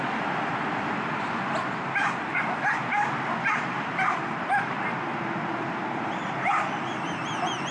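A dog barking in short, sharp yips: a quick run of about eight in the first half, then two more later, over the steady hum of freeway traffic.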